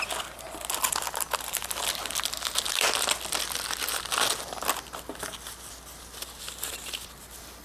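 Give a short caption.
Plastic wrapping crinkling and tearing as a small security camera is unwrapped by hand.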